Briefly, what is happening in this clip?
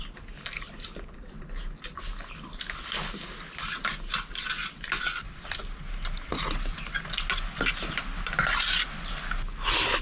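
A meal being eaten: a spoon scraping and clinking on a plate, with chewing of curry and rice, in irregular bursts.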